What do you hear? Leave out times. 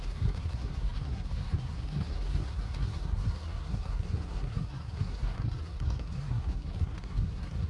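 Heavy rain hitting a moving car's roof and windshield, heard from inside the cabin, over a steady low rumble of the car on the wet road.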